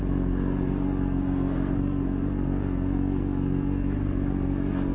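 Honda CBR600RR's inline-four engine running steadily at low revs, its pitch holding level throughout.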